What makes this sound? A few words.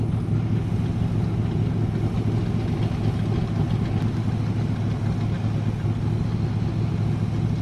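engine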